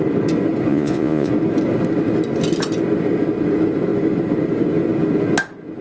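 A steady low roar with a few faint clinks through most of it. Then, about five and a half seconds in, a hammer strikes hot Damascus steel on the anvil, and more blows come in quick succession near the end.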